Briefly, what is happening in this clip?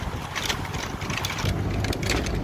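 Wind buffeting the microphone over the rumble of a moving vehicle on a road.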